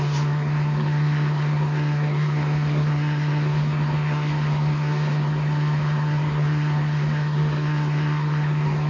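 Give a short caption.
Circular sawmill running: a loud, steady low hum from the power unit and the spinning head saw as it saws boards from a big poplar log.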